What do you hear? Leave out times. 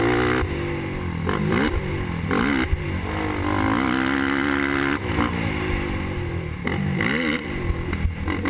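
Suzuki LTR450 sport quad's single-cylinder four-stroke engine revving up and dropping back again and again as it is ridden hard around a dirt track, with a steady rush of wind noise.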